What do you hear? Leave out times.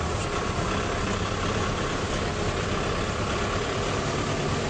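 Tractor engine running steadily with a low drone, heard from the driver's seat while the tractor is driven.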